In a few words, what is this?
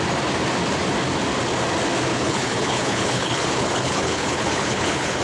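freight train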